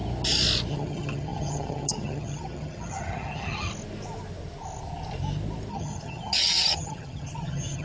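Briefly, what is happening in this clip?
Wild birds calling.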